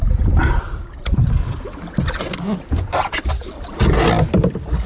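Water washing against the hull of a small boat drifting at sea, with a low rumble and scattered knocks and clicks from fishing gear being handled aboard; a louder rush about four seconds in.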